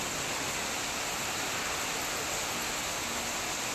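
Heavy rain pouring steadily, with water streaming off the roof eaves onto wet stone paving.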